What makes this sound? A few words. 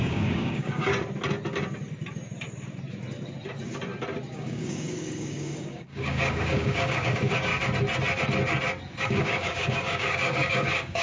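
metal scraping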